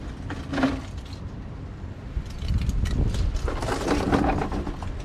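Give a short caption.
Engine oil pouring from an unplugged sump drain hole into a plastic drain pan.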